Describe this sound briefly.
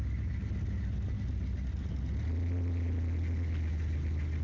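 Off-road truck engine running loud and steady in a low note.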